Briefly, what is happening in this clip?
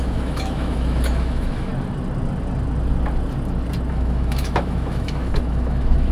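Boat's engine and hydraulic hauler running steadily while the halibut longline is hauled in, with sharp clicks and knocks of gear scattered throughout.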